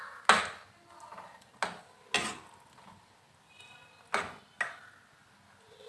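Steel ladle stirring a thick, creamy curry in a metal pan, knocking sharply against the pan about five times at uneven intervals.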